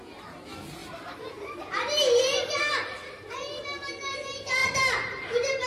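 A young child's raised voice in drawn-out, gliding phrases, starting about one and a half seconds in, after a couple of seconds of low room murmur.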